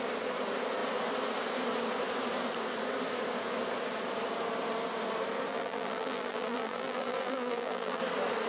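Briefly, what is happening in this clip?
A honey bee swarm humming steadily as the bees march into a swarm box, the settled tone of a swarm that has calmed.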